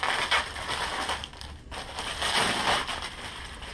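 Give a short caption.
Clear plastic packaging bag crinkling and rustling as it is handled and pulled away from a laptop sleeve, in several separate crackles.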